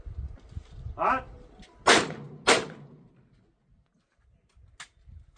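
A short shouted call for the clay, then two shotgun shots about half a second apart from a break-action shotgun firing at a clay target, each with a short ringing tail. A single sharp click follows a couple of seconds later.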